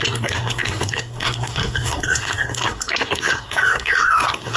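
Young puppy lapping milk from a hand-held steel bowl: a quick, irregular run of small wet clicks. A few short, high whimpers come in over the lapping in the second half.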